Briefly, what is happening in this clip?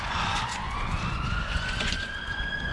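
An emergency vehicle siren.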